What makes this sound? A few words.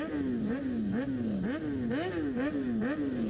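motorcycle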